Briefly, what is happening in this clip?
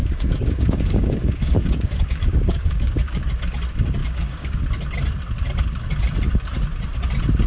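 Radial-engined floatplane idling as it taxis on its floats, a steady low engine sound with wind buffeting the microphone.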